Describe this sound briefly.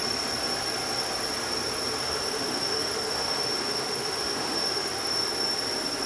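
Gun drill machine and its coolant and chip-filtering equipment running: a steady machine hum with a constant high-pitched whine over it.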